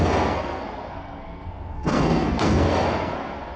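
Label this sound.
pistol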